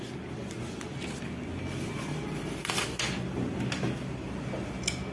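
Sheets of paper being handled and leafed through: a few short rustles and soft knocks over a steady room hum.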